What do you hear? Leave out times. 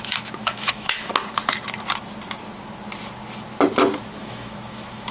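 AA batteries and a small plastic battery lantern being handled: batteries clicking into the compartment and plastic parts clicking and rattling in short clusters.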